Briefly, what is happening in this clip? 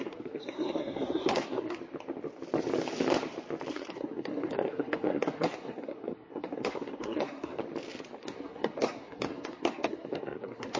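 Many fireworks and firecrackers going off at once: a continuous rattle of bangs and crackling.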